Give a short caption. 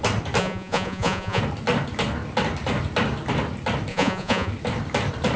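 Toy poodle drinking by licking at the metal nozzle of a water bottle fixed to its crate.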